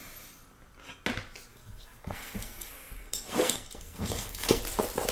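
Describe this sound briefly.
Cellophane shrink wrap being torn and peeled off a sealed trading-card box.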